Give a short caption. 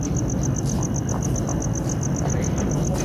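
Crickets chirping steadily at night.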